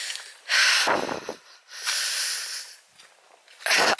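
A hiker's heavy breathing close to the microphone while walking uphill: about three breaths, the loudest about a second in.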